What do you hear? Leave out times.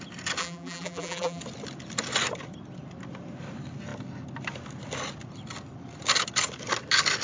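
Sand scraped and crunched by a toy crane's bucket being dug through it by hand.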